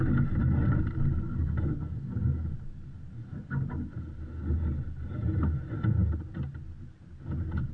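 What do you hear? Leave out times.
Water washing and sloshing against the hull of a Beneteau First 337 sailing yacht under way.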